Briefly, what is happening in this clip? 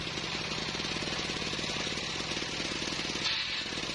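Homemade engine-driven circular saw bench ripping teak: the engine runs steadily under load while the big blade hisses through the wood.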